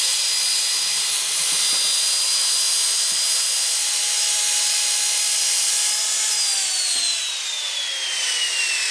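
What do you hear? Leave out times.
Handheld circular saw running at full speed, its blade cutting a trimming pass through construction lumber along the jig.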